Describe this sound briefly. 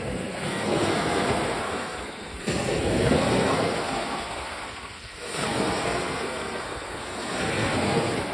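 Ocean surf: waves breaking and washing in.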